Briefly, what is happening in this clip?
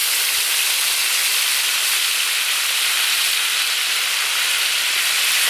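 Meat and onions sizzling hard in hot fat on a steel harrow-disc pan, stirred now and then with a wooden spoon.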